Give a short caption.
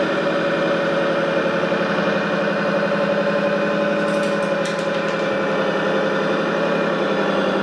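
Simulated diesel engine sound of a radio-controlled MAN dump truck, running steadily like an idling truck.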